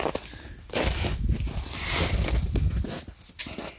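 Footsteps on an icy, snow-packed trail: a series of irregularly spaced steps, with a low rumble between about one and three seconds in.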